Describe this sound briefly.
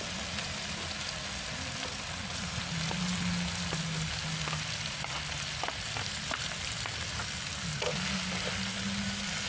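Shredded cabbage and meat sizzling in a frying pan on a portable gas stove, stir-fried with a spatula that scrapes and knocks against the pan now and then.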